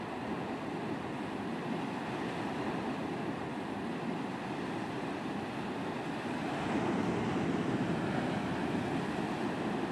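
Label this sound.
ocean waves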